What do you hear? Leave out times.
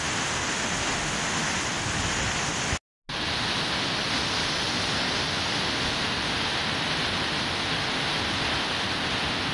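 Steady rush of a fast white-water mountain stream.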